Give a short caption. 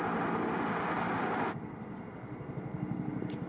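Motor vehicle engine and road noise running steadily and growing louder.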